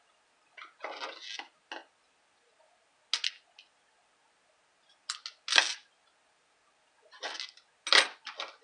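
Scissors snipping ribbon and card stock being handled on a table: a string of short rustles and sharp clicks, the loudest just past the middle.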